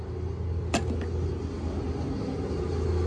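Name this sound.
engine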